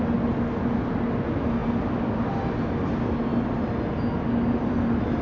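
N700-series Shinkansen train pulling slowly into the platform: a steady rumble with a low hum that fades in and out.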